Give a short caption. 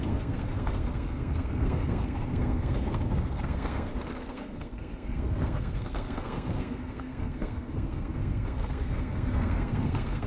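Mountain bike being ridden on a dirt trail: tyre noise with a constant run of clicks and rattles from the bike.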